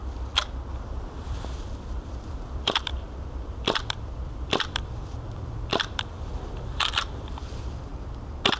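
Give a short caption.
KWA H&K Mk23 gas-blowback airsoft pistol firing about a dozen sharp, unevenly spaced shots, some in quick pairs.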